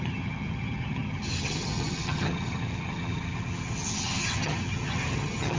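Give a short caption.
Garbage truck's diesel engine idling steadily at the back of a McNeilus rear loader while a trash can is emptied into the hopper by hand, with a few sharp bangs of the can against the hopper.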